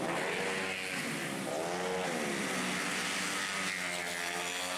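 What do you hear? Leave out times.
Several racing automatic scooters running flat out past the track, their engine notes rising and falling and overlapping as the bikes go by and ease off and open up again.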